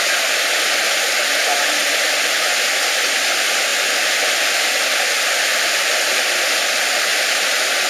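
Small waterfall in a rocky stream, water rushing and splashing over boulders in a steady, unbroken rush.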